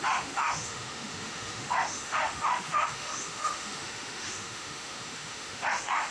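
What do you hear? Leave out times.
Strong storm wind and rain making a steady rushing noise.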